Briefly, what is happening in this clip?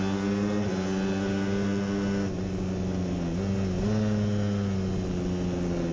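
Onboard sound of a J-GP3 racing motorcycle's 250 cc single-cylinder four-stroke engine running hard at high revs, with wind rush. The engine note breaks sharply several times as gears change, and it sags and climbs again through a corner.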